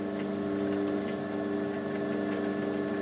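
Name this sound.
drilling machine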